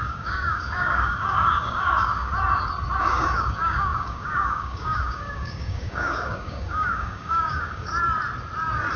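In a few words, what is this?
bird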